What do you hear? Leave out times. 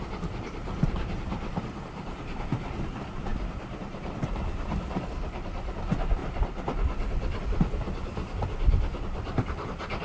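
Steam-hauled train heard from an open carriage window while running along the line.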